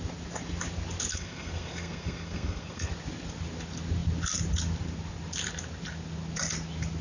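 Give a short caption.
Scattered sharp plastic clicks and rattles from a toy rear-loader garbage truck being handled and worked by hand, over a faint low steady hum.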